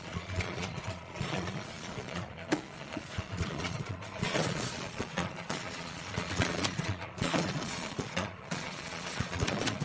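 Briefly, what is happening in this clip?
Automatic vertical salt packing machine running.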